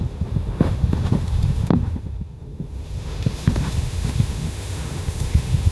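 Footsteps on paving: several sharp steps at an uneven pace, about one a second, over a low rumble.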